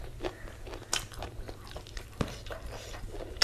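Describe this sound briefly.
Close-miked mukbang eating sounds: a mouthful of rice and fried food being chewed with irregular wet clicks and smacks. A low steady hum runs underneath.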